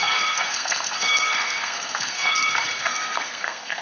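Audience applauding, fading toward the end. A steady high multi-note tone sounds three times over it, about a second apart.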